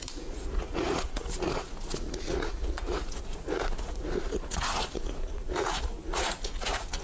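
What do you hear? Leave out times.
Close-up eating sounds of a person biting and chewing a crunchy, crumbly food, with many irregular sharp crunches and crackles.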